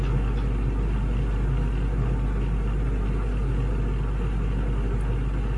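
Steady low background hum and rumble, without distinct events.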